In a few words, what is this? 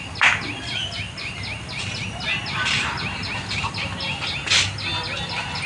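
outdoor ambience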